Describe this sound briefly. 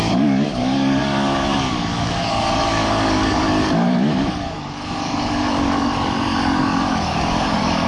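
Dirt bike engine being ridden, its pitch rising and falling over and over as the throttle opens and closes.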